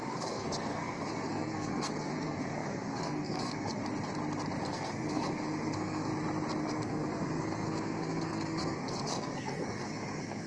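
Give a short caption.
Motorcycle engine running steadily at road speed, heard from on the moving bike, with wind rushing over the microphone.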